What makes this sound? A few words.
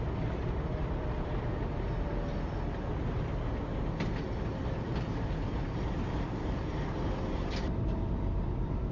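diesel locomotive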